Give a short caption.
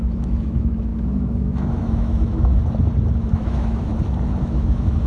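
Jetski engine idling with a steady low hum, under wind rushing over the microphone and the slap of choppy sea, with a few brief thumps of wind gusts on the mic.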